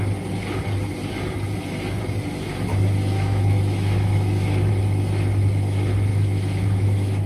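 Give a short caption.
Indesit IWDD7143 washer dryer on its cotton tumble-dry programme, the drum motor running with a steady hum while laundry tumbles in the drum.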